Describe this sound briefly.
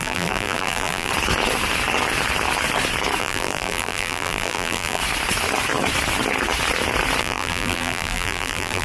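Rain falling, with many irregular drops ticking and pattering on nearby surfaces.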